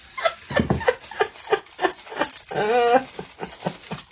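Small resin diamond-painting drills spilling and being swept across a paper-covered table: a scatter of light, irregular clicks and rattles. A short wavering vocal moan about three seconds in.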